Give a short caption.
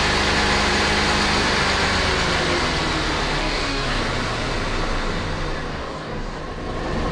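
Twin MerCruiser 5.0 V8 inboard boat engines running in the open engine compartment.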